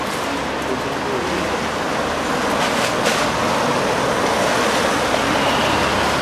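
Loud, steady rumbling background noise, with faint distant voices blended in.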